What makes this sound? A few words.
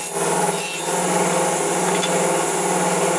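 table saw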